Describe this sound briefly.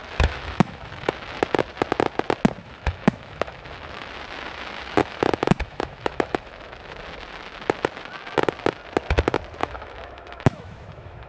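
Aerial fireworks show: shells bursting overhead in a rapid, irregular series of sharp bangs, some in quick clusters, over a steady crackling hiss.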